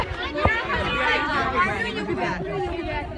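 Chatter of several young people's voices talking over one another, none of it clear.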